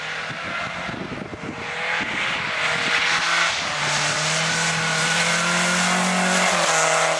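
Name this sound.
car engine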